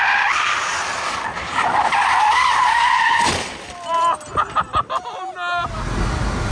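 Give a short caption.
Ford Focus skidding with its tires squealing and engine revving hard, in two long runs.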